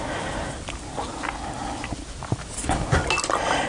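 Paintbrush working in a ceramic watercolour palette: faint brushing with a few light clinks against the ceramic, more of them near the end.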